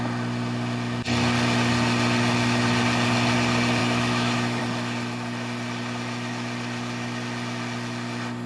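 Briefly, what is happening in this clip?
Hot air rework station blowing onto the logic board to desolder the U2 Tristar charging chip: a steady blower hum under an airy hiss.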